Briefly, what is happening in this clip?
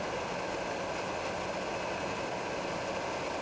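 A DHC-3 Turbo Otter's turboprop engine and propeller running steadily in flight, heard from inside the cockpit: an even drone with a thin high whine over it.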